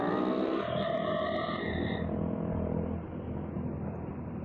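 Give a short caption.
Road vehicle engine speeding up.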